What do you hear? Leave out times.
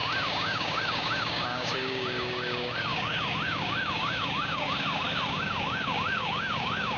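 Police car siren in yelp mode.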